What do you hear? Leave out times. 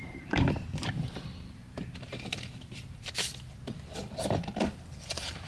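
Gear being handled and set down.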